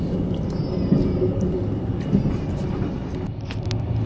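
Steady low rumble of a moving sleeper train, heard from inside the compartment, with a few faint clicks and taps, a small cluster of them near the end.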